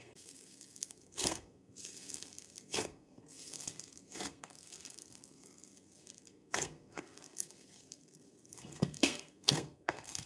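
Hands stretching and squeezing a large batch of white foam-bead slime (floam), giving irregular sharp pops and crackles, several in quick succession near the end.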